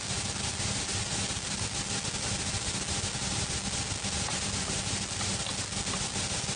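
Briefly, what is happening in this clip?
Steady hiss with a low, even drone from the Cessna's piston engine at low taxi power, heard through the cockpit intercom.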